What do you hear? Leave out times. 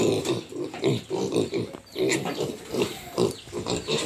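Piglets grunting in quick, overlapping bursts.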